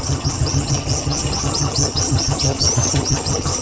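Royal Enfield motorcycle engine running at low revs while the bike rolls slowly over a dirt track, an even thump of about eight to nine beats a second.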